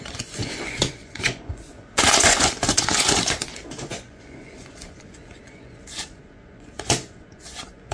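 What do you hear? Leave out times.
A Pokémon booster pack's foil wrapper torn open.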